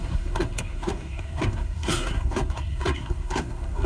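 Scroll push button on a Secure Sprint 350 three-phase electricity meter being pressed over and over, clicking about twice a second as it steps through the display readings, over a steady low rumble.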